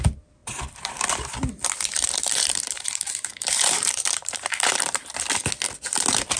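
A trading-card pack wrapper crinkling and tearing as it is ripped open, a dense run of crackles loudest about three and a half to four and a half seconds in.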